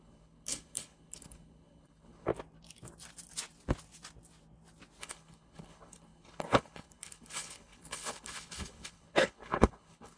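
Packaging being torn and peeled off a cardboard board game box, heard as a series of short, irregular rips and crinkles.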